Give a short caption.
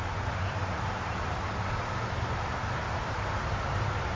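Low, steady rumble of an approaching train's EMD SD40E3 diesel locomotives.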